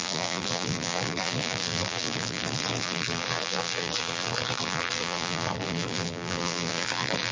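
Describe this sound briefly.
Trading cards and their wrappers being handled: crinkling and rustling with a dense run of small clicks and crackles.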